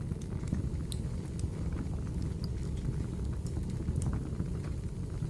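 Fireplace fire burning: a steady low rumble of flames with scattered sharp crackles and pops.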